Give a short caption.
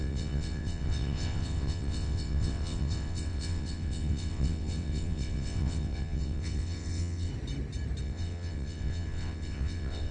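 Empty covered hopper cars of a freight train rolling past.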